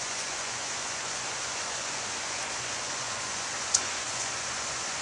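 Steady, soaking rain falling on lawn and trees, an even hiss, with a single sharp click just before four seconds in.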